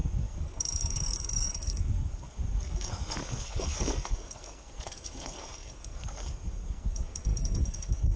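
Wind buffeting the microphone, with a hooked trout splashing and thrashing at the lake surface about two and a half to five and a half seconds in, and light ticking from a spinning reel being wound.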